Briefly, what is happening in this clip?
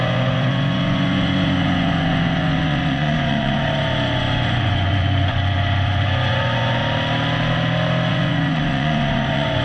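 Motorcycle engine under way.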